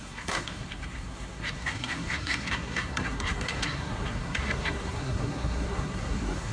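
A steady low machine rumble from the workshop, with a couple of sharp clicks near the start and then a quick run of light metallic clicks over a few seconds as the spring cap of a mechanical diesel fuel injector, clamped in a bench vise, is unscrewed by hand.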